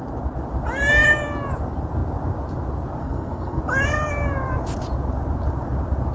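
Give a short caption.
Domestic cat meowing repeatedly.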